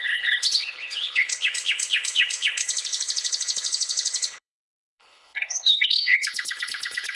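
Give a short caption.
Sikatan londo singing.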